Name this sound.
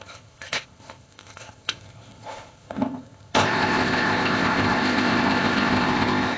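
drill press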